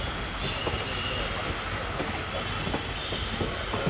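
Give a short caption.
Train rolling through station pointwork: a steady low rumble with irregular knocks of steel wheels over rail joints and crossings. Short high-pitched wheel squeals come and go.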